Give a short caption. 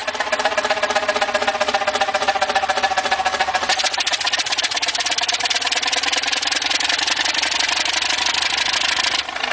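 Huge antique multi-cylinder stationary engine running with a rapid, even exhaust beat. Its pitch rises and falls gently as the speed changes.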